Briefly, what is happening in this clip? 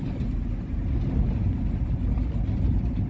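Steady low rumble of engine and road noise heard from inside the cabin of a moving vehicle.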